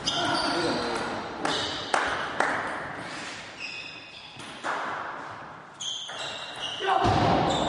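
Table tennis balls clicking sharply off bats and tables several times, irregularly spaced, each click ringing briefly in a reverberant sports hall, with voices in the hall.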